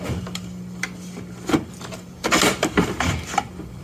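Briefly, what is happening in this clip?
Rapid plastic clicking and clattering from a toy rear-loader garbage truck and its small plastic bins being worked by hand.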